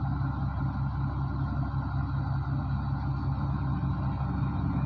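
LiuGong B320 crawler bulldozer's diesel engine running steadily at constant speed, a low, even drone with no revving.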